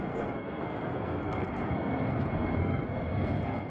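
Military fighter jet climbing away after takeoff, its jet engine noise loud and steady, with a thin high whine over the rumble.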